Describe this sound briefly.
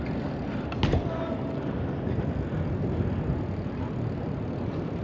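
Electric bike being ridden at speed: a steady rush of tyre and wind noise, broken by several sharp knocks as the bike goes over bumps.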